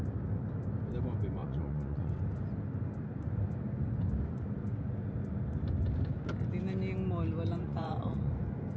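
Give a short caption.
Car cabin noise while driving: a steady low road and engine rumble.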